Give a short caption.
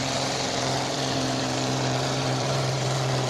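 John Deere farm tractor's diesel engine running flat out under heavy load as it drags a weight-transfer pulling sled. It makes a steady, unbroken drone that holds one pitch throughout.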